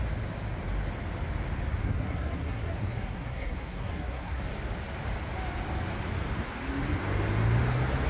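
Road traffic running steadily, a low rumble of vehicle engines, with one engine note rising and growing louder near the end.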